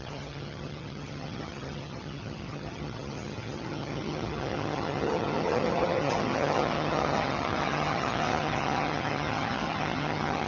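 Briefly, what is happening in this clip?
Horizontal flat-glass washing and drying machine running: a steady rushing noise from its blowers and washing section.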